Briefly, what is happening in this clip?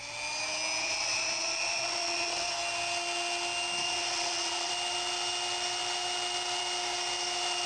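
Dremel rotary tool with a cut-off wheel running at a steady high whine.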